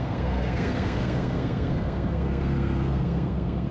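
Motor scooter's engine running steadily while riding, under a constant rushing road and air noise.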